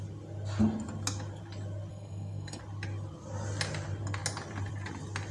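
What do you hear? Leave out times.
Metal spoon stirring a thick milkshake with an ice cube in a glass mug: faint, irregular light clicks and taps of spoon and ice against the glass, over a steady low hum.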